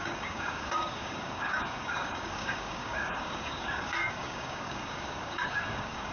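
A few sharp metal clinks and knocks as a freshly painted exhaust is fitted back onto a Suzuki FZ50 moped. The loudest comes about three and a half seconds in.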